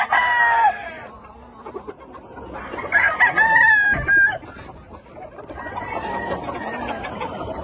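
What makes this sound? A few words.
rooster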